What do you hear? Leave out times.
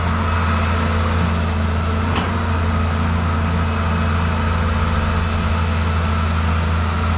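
Caterpillar 320-series excavator's diesel engine running under digging load, steady.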